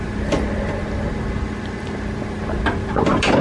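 Toshiba TV/VCR combo's tape mechanism working after a button press: a click at the start and another shortly after, a faint steady hum, then a quick run of mechanical clicks and clunks near the end as the tape engages for playback.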